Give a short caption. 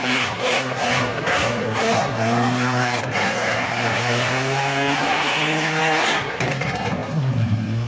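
BMW E36 coupe doing donuts on wet asphalt: the engine revs high and wavers up and down as the rear tyres spin, with a steady hiss of tyres on the wet surface.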